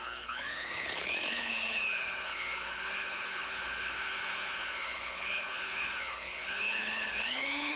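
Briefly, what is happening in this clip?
Electric hand mixer beating softened cream cheese and vanilla in a bowl.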